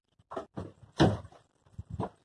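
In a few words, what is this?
wood striking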